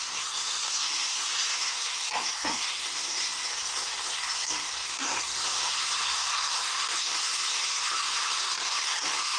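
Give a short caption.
Raw chicken pieces sizzling as they fry in a non-stick kadai with onions and ginger-garlic paste.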